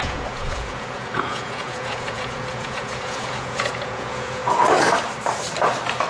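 Scattered small metal clinks and tool-handling noises over a low steady background, with a short louder clatter about five seconds in.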